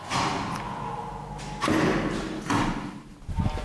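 Landing door of an old Kone traction elevator being opened: a faint steady hum stops, then two loud clunks about a second apart as the door is unlatched and swung open, followed by a few softer knocks as the car is entered.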